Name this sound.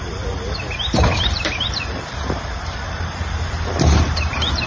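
knocks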